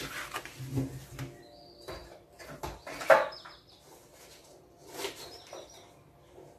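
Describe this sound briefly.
Oracle cards handled on a wooden tabletop: gathered up, shuffled and laid down in turn, a string of irregular soft clicks, slaps and sliding rustles.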